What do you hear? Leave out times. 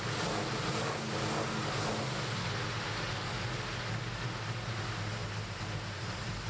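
1970 Ford Falcon XY engine idling steadily.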